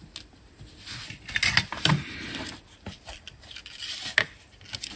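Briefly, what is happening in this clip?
Fingers handling a short length of rainbow ribbon cable, with soft rubbing and scraping and a few light clicks and taps as the cable is set down on a cutting mat.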